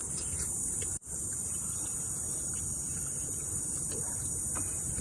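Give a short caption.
Steady, continuous high-pitched buzzing of a chorus of insects, crickets or cicadas.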